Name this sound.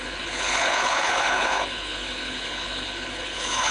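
lathe skew chisel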